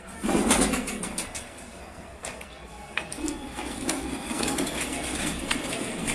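Domestic pigeons cooing in a flock on a rooftop. About half a second in there is a loud burst of wing flapping from a pigeon taking off.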